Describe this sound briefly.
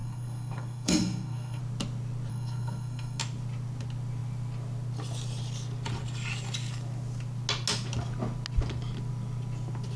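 Small doll figurines and their heart-shaped bases being handled and set down on a wooden desk: scattered taps and clicks.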